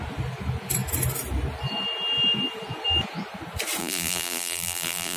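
Glass bangles clinking lightly as they are lifted off rangoli powder on a tiled floor. About four seconds in there is a louder rustling hiss lasting about a second and a half.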